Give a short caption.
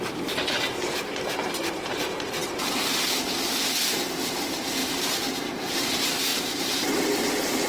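Kitchen work sounds: water running or being poured.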